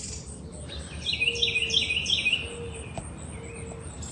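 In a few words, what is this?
bird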